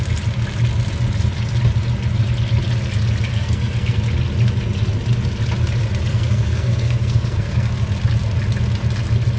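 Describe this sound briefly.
Prawns sizzling and crackling as they salt-grill in a hot foil-lined tray, with a steady low hum under the crackle.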